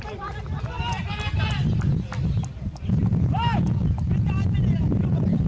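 People talking, with one raised voice a little past halfway, over a loud, uneven low rumble.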